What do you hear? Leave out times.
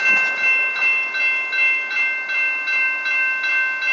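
Railroad crossing warning bell ringing steadily in even, rapid strokes: the crossing is activated for an approaching light-rail train.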